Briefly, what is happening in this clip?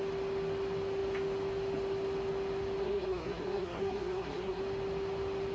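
A steady electrical whine held at one unchanging mid pitch, with a faint low hum beneath it.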